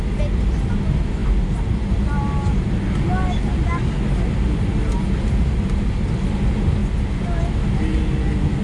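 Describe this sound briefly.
Steady low rumble in the cabin of an Airbus A320-214 taxiing after landing: its CFM56-5B engines at idle and the wheels rolling over the taxiway.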